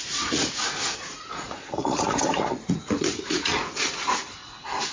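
Doberman pinscher close to the microphone making a few short throaty vocal sounds, the longest about two seconds in, with sharp clicks in between.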